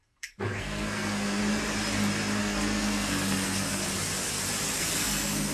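SEBO Felix upright vacuum cleaner running on full suction with its roller brush on over cut-pile carpet: a steady motor hum with an airy hiss. It starts about half a second in, after a moment of silence.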